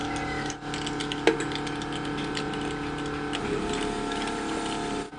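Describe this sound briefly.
Small metallic clicks and taps from hands working a chrome wall-mounted sink mixer and a pipe wrench closing on its connecting nut, over a steady low hum.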